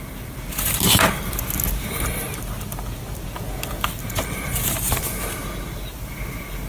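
A brief scraping rustle, the loudest sound, about half a second in, then faint clicks and rustles as multimeter test probes and a small wire connector are handled on a bench.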